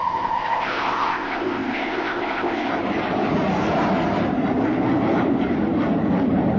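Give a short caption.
F-104 Starfighter's single J79 turbojet on a low flyby.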